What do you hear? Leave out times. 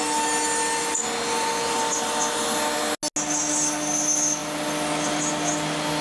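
CaMaster CNC router carving wood: the spindle gives a steady high whine and hum over the rush of dust extraction, and its tone shifts a few times as the bit moves through the cut.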